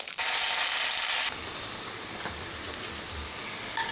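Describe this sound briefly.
Egg and sliced deli meat sizzling as they fry in butter in a nonstick pan. The sizzle is steady.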